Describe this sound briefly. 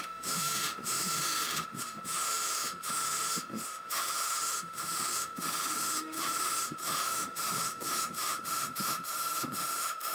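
Wood lathe turning a wooden bowl blank while a hand-held turning tool cuts into it: a loud scraping, rasping cut of steel on wood that keeps breaking off for an instant and coming back, over the lathe's steady high-pitched motor whine.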